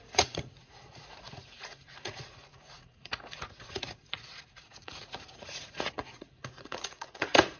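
Paper pages of a spiral-bound notepad being flipped and rustled, with irregular sharp rustles and clicks, loudest about half a second in and near the end.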